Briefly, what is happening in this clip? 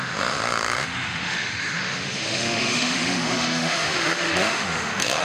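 Several MX1-class motocross bikes racing, their engines revving hard up and down through the gears. Their overlapping notes keep rising and falling as the bikes accelerate, shift and pass.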